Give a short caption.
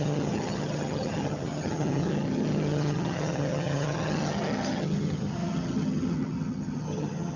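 Off-road trial buggy's engine revving up and down in repeated bursts of throttle as the vehicle crawls through mud and up a steep dirt bank.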